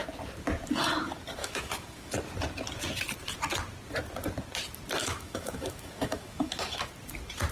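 Small paper and clear plastic die-cut ephemera pieces being handled and sorted by hand: faint, scattered clicks and rustles of paper and plastic.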